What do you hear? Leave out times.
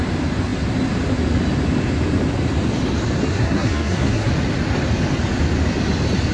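Double-stack intermodal well cars of a long Union Pacific freight train rolling past, a steady loud noise of wheels on rail.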